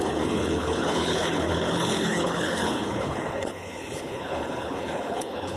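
A motor vehicle engine running steadily under street noise, with a few sharp knocks. The engine sound drops away about three and a half seconds in.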